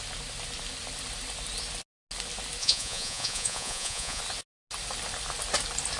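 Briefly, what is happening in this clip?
Spring rolls frying in hot oil: a steady sizzle with frequent sharp pops and crackles.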